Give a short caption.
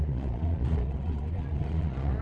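Steady low rumble of a moving road vehicle's engine and tyres, heard from inside the vehicle.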